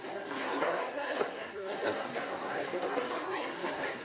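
Many people talking at once in a large hall: steady, indistinct crowd chatter of a gathering.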